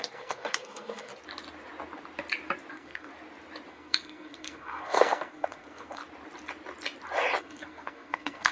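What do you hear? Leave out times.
Close-miked eating: wet chewing and mouth smacks, with squelching as curry-soaked food is mixed and picked up by hand, in many short clicks and smacks.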